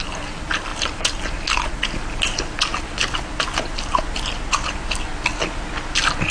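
A person chewing a mouthful of gimbap (seaweed-wrapped rice roll) close to the microphone: quiet, irregular wet clicks of the mouth and teeth, a few each second.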